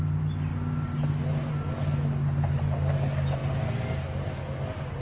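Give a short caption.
A motor engine running steadily, its pitch shifting a little now and then.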